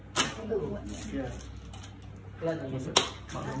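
Two sharp clicks from a baby stroller's frame parts being pressed into place. The first comes about half a second in and the second, louder one about three seconds in.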